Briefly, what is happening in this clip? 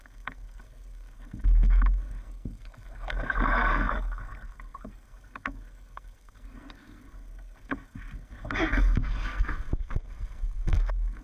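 Kayak paddle strokes in calm river water.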